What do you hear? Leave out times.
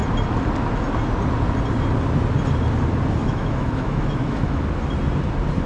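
Steady road traffic noise with a low rumble.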